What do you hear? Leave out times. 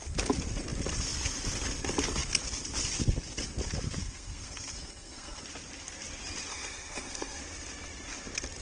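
Full-suspension electric mountain bike ridden fast down a dirt and leaf-strewn trail: wind rushing over the handlebar camera's microphone, tyres rumbling over the ground, and the bike knocking and rattling over bumps.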